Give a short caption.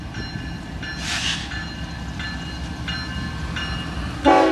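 BNSF freight train's diesel locomotives approaching and passing at a grade crossing, a bell ringing steadily the whole time. The locomotive horn sounds three short times.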